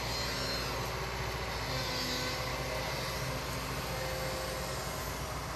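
Komatsu PC70 excavator's diesel engine running steadily under load while the arm and bucket work, with a faint whine coming and going in the middle.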